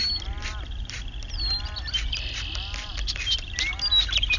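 Pond wildlife calling: a short arched call repeats about once a second over a steady, high-pitched pulsing trill, with a few brief whistled bird notes. Low wind rumble on the microphone.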